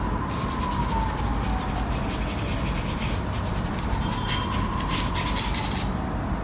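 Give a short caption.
A bristle paintbrush rubbing black acrylic paint onto canvas in stretches of strokes with short pauses, faint.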